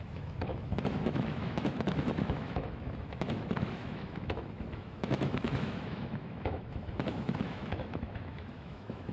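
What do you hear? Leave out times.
Fireworks display.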